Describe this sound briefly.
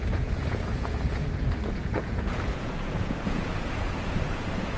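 Steady rain falling on the forest canopy and wet ground, with scattered single drops ticking through the hiss.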